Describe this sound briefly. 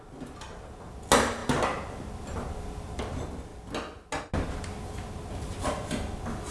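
Scattered light clicks and sheet-metal knocks as the baseboard heater's metal end cover is handled and fitted back over the wiring compartment.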